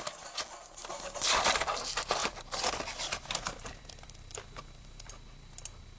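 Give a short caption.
Handling noise as a small die-cast toy engine is unboxed and handled.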